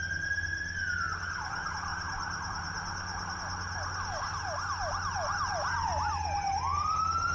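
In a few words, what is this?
siren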